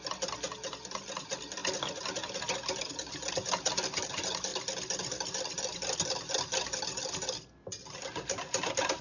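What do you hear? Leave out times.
Wire whisk beating an egg mixture in a stainless steel bowl.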